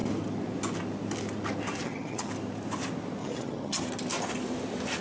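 Footsteps scuffing on a concrete shop floor, short irregular clicks and scrapes, over a steady low hum.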